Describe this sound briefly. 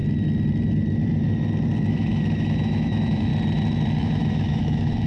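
Light-modified pulling tractor's engine idling steadily.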